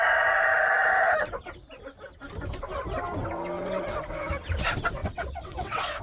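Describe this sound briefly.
Chickens clucking on and off.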